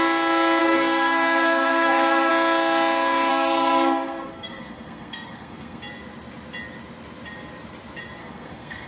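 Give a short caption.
Norfolk Southern diesel locomotive's air horn sounding three chords.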